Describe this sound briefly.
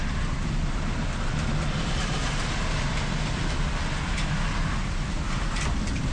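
Steady rain falling, with a low rumble beneath it and a couple of louder single drops striking close by.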